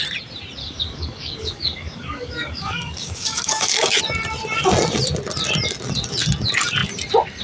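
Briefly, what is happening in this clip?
Dry leaves and twigs rustling and crackling as they are handled and set alight.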